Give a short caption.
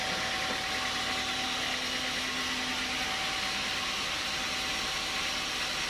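Homemade band sawmill running steadily, a constant machine drone and hiss, with one sharp knock late on.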